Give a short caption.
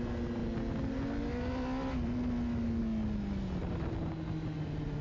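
Honda CBR600RR inline-four engine heard onboard over heavy wind rush on the microphone. It revs up and falls away repeatedly as the bike accelerates and rolls off.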